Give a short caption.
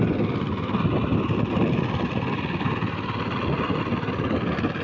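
Boat engine running steadily with a rapid low chugging, the boat under way through floodwater.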